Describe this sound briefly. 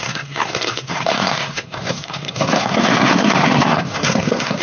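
Cardboard box and paper packaging being handled and opened.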